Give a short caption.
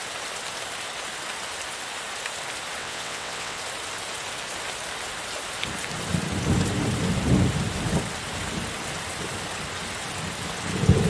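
Heavy rain falling steadily, with rolls of thunder.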